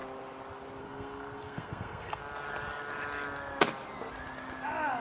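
A steady mechanical hum made of several held tones, with one sharp click about three and a half seconds in.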